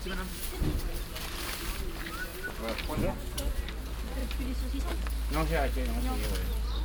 audresseles, markttag, stände und wind
markttag am morgen, diverse stände, passanten und winde
fieldrecordings international:
social ambiences, topographic fieldrecordings